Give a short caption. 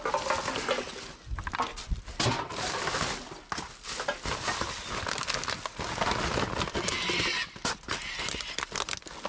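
Plastic garbage bags and loose rubbish rustling and crinkling as a gloved hand rummages through a dumpster, with many scattered sharp clicks and knocks.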